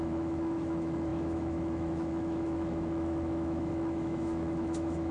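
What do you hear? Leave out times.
Boeing 737-800's CFM56-7B turbofan engine heard inside the cabin from a seat beside the engine in flight: a steady, loud drone with a strong, unwavering hum tone.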